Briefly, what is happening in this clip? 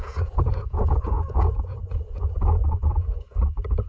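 Footsteps crunching on gravel and sand, over a heavy, uneven low rumble on the microphone.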